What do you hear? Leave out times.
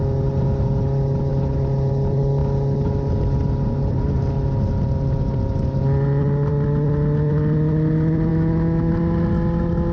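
Motorcycle engine running at highway speed over wind and road noise.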